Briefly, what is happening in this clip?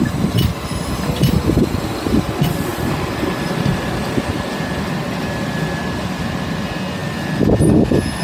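Pair of Class 375 Electrostar electric trains at the platform.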